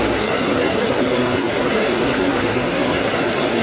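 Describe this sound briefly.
Freight train wagons rolling past.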